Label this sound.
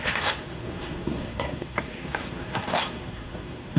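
pool balls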